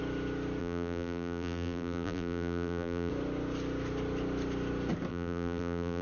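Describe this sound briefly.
An engine running steadily at a constant speed, an even hum that does not change.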